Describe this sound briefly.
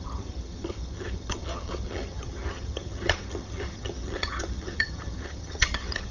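Close-miked crunching and chewing of frozen black sesame seeds mixed with passionfruit pulp: many small, sharp, irregular crackles.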